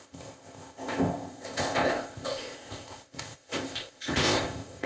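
Kitchen clatter of metal baking trays and the oven: a few soft scrapes, then a loud thump about four seconds in and two more just before the end, as a second tray of baked cookies is taken out and set down.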